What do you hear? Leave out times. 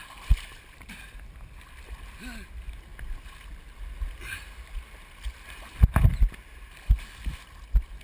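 Shallow sea water sloshing and splashing against a waterproof action camera held at the surface, with heavy thumps as small waves wash over the housing.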